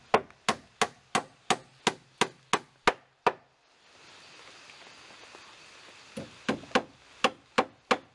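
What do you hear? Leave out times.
Hammer striking overhead, nailing a wooden strip to the underside of a plank floor.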